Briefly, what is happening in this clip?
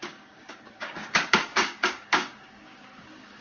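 Multifunction printer running as it feeds paper out, with a faint steady whine.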